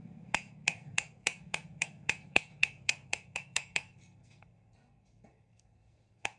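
Rapid metallic taps, about four a second, of a metal blade knocking the steel E and I laminations of a small transformer core to drive them in and seat them flush. The tapping stops about three and a half seconds in and starts again near the end.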